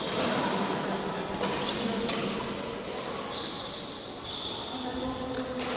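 Badminton rackets striking shuttlecocks: several sharp hits, with short high squeaks of court shoes on the floor around the middle. Both echo in a large sports hall.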